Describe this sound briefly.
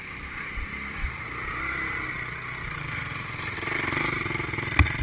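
A 125 cc two-stroke dirt bike's engine running at low speed over a rough track, with frequent low knocks and bumps on the helmet-mounted microphone.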